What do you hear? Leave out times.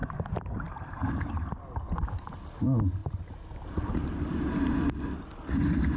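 Water sloshing and splashing around a camera held at the surface, dipping under and back out, with many small knocks and clicks.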